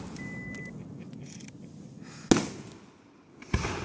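Aerial firework shells bursting: two sharp bangs, the loudest about halfway through and another near the end, each trailing off in a short echo.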